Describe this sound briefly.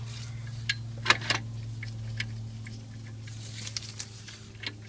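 Scattered clicks and metal clinks of hand work on a Honda Accord's alternator and its fittings.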